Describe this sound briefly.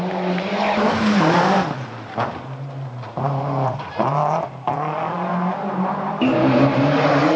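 Rally car engine revving hard under load.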